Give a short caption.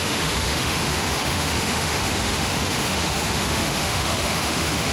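Waterfall rushing: a steady, even roar of falling water that does not let up.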